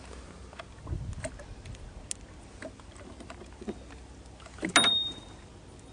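Scattered light taps and clicks from handling a fishing handline and bait aboard a small boat, with a few low thuds and one louder sharp knock about four and a half seconds in.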